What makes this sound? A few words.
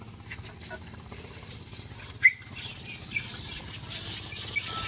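insects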